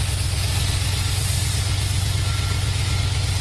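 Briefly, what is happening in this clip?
Two CSX diesel-electric locomotives pulling a loaded coal train away on departure, their engines working with a steady deep drone.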